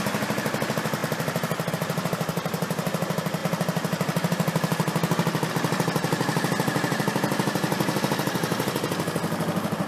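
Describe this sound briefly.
2005 Honda Forza Z scooter's 250 cc single-cylinder four-stroke engine idling steadily through an aftermarket muffler, with an even pulsing exhaust note.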